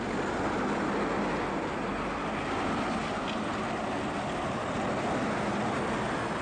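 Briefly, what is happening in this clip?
Highway traffic passing close by.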